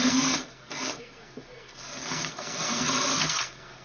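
Cordless drill with an 11/64-inch bit boring bridge pin holes through an acoustic guitar's top: the motor runs steadily and stops about half a second in, then runs again more quietly for about a second and a half near the end.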